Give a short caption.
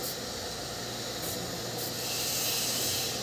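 Asahi 1/3 hp clutch motor for an industrial sewing machine running unloaded at high speed: a steady electric hum under an even airy hiss, with a few faint ticks.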